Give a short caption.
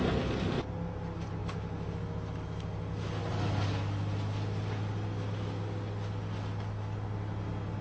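Tigercat 1055 forwarder's diesel engine running steadily, with a faint wavering whine above it and a few short stretches of hiss.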